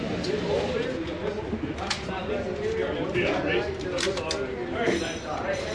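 Indistinct talking, with a few sharp clicks about one and a half seconds in and again twice in quick succession a little past the middle.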